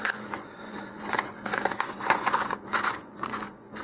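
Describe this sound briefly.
Folded paper instruction sheet being unfolded and flattened by hand: irregular, crisp rustling and crackling of the paper.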